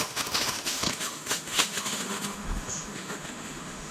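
A quick, irregular run of small clicks and crackles that thins out about halfway, with a brief high-pitched chirp near three seconds in.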